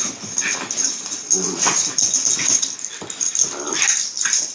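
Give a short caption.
Two small dogs, one a Jack Russell terrier, play-fighting: irregular breathy dog noises, on and off, with a couple of brief lulls.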